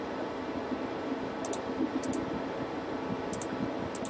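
Four faint clicks of a computer mouse, each a quick pair, spaced irregularly over a low steady hum.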